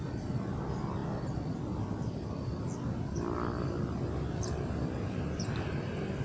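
Outdoor ambience of insects buzzing in a steady high thin band over a low steady rumble, with a few faint short high chirps scattered through.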